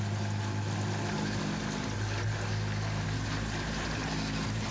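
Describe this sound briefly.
JCB 8018 CTS mini excavator's diesel engine running steadily, a loud low drone, while the machine works its bucket through gravel.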